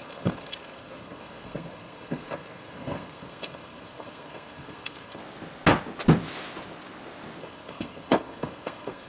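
Light taps and handling noises of a small paper model on a plastic cutting mat. Two sharp knocks come close together about five and a half seconds in, and another about eight seconds in.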